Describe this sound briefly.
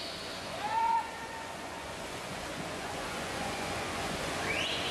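Steady wash of splashing swimmers and crowd noise echoing in an indoor pool hall.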